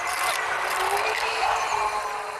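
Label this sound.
hand handling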